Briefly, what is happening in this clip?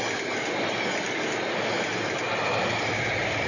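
Metro-North push-pull commuter train passing at speed, cab car leading: wheels clattering over the rails with a thin high wheel squeal.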